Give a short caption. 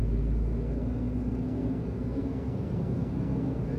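Cabin noise inside a moving city bus: a steady low rumble of the drivetrain and tyres on the road, with a wavering hum over it.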